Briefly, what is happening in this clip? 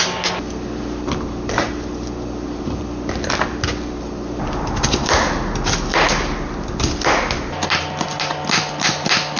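Kitchen knife chopping a red bell pepper and bok choy on a plastic cutting board.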